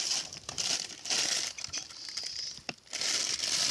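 Dry fallen leaves and twigs rustling and crackling in three bursts as someone moves through the leaf litter, with one sharp click about three seconds in.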